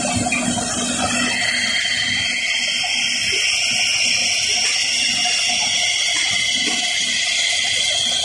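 Coolant water spraying and running over glass as a CNC glass-drilling machine drills stove glass: a steady rushing sound with a constant whine underneath.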